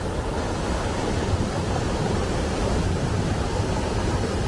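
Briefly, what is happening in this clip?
Whitewater of a rocky mountain stream rushing through rapids and spilling over boulders in a small cascade: a loud, steady rush of water.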